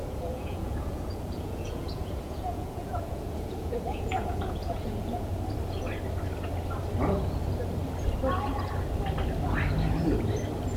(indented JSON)
{
  "title": "ул. Трудовая, дом, г, Костянтинівка, Донецька область, Украина - Голоса улицы провинциального города",
  "date": "2018-10-23 14:46:00",
  "description": "Различные интершумы\nЗвук: Zoom H2n",
  "latitude": "48.54",
  "longitude": "37.69",
  "altitude": "105",
  "timezone": "Europe/Kiev"
}